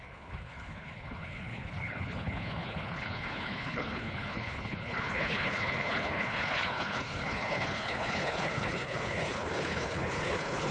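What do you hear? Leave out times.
Airbus A320 jet airliner passing close with its landing gear down, its engine noise building to a loud peak and fading.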